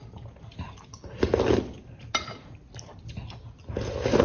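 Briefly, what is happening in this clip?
Metal cutlery clinking against ceramic plates and rattling in a drawer in short separate knocks.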